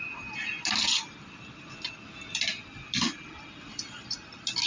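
A metal spoon stirring thick yogurt raita in a steel bowl, clinking and scraping against the bowl a handful of times at uneven intervals, the loudest clink about a second in.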